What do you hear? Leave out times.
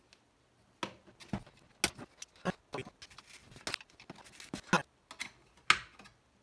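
Small screws being undone with a screwdriver and the perforated aluminium case of a Mac Cube 205W power supply being handled and slid apart.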